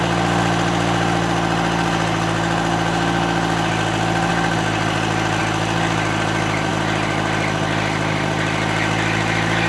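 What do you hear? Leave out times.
Helicopter hovering.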